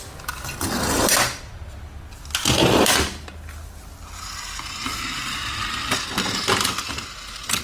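Toy cars and their plastic packaging being handled: two loud swells of rustling and clicking, about a second in and about three seconds in, then quieter scraping with a few sharp clicks.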